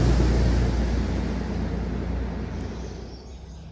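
A vehicle crossing the bridge overhead: a low rumble and road noise that fade away steadily over about three seconds.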